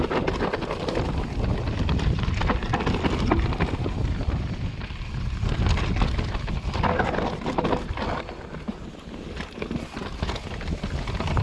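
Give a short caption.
Enduro mountain bike riding fast down a rough dirt and rock trail: tyres rumbling and crunching over gravel and roots, the bike rattling over bumps, with wind noise on the camera microphone. The level rises and falls with the terrain.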